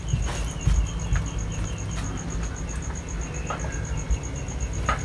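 An insect, cricket-like, chirping in a fast, even, high-pitched pulse of about seven chirps a second, with scattered faint crackles from the wood fire burning under the stew pot.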